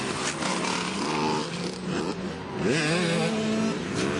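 Dirt bike engine running, its pitch sweeping up and down as it is revved a little after two and a half seconds in.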